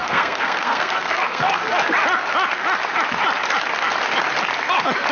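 Studio audience applauding steadily, with many voices mixed into the clapping.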